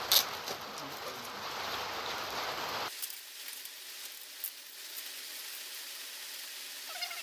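Plastic crinkling with a few sharp clicks as a plastic bag holding a betta fish is opened by hand, over a steady hiss that drops off abruptly about two and a half seconds in. A few faint squeaks come near the end.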